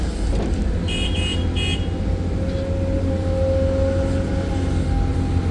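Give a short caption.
Excavator's diesel engine running steadily under load, heard from the operator's seat.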